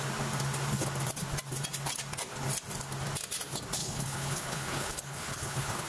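A steady engine hum runs throughout, with scattered light clicks of a metal tool against the drum brake shoes and springs.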